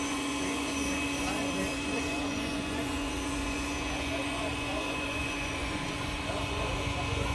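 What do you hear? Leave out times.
Remote-controlled scale street sweeper model running its sweeping gear.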